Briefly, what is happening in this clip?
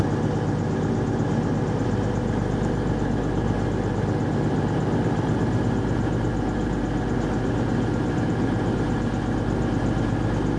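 Class 222 Meridian diesel multiple unit's underfloor diesel engines idling at the platform: a steady, even hum with several constant tones that does not change.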